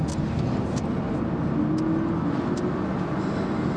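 Engine and tyre noise inside a Pontiac's cabin as the car accelerates away from an intersection onto a highway. It is a steady sound, with a faint engine tone rising slightly partway through.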